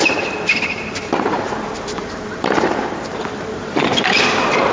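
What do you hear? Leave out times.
Tennis rally on a hard court.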